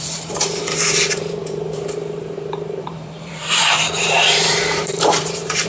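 Book pages being turned by hand: paper rustling twice, about half a second in and again around three and a half to four and a half seconds in, over a faint steady hum.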